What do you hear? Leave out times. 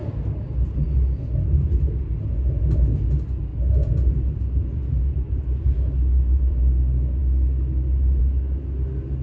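ES2G Lastochka electric train in motion: a steady ride noise with an even, high whine over a low rumble.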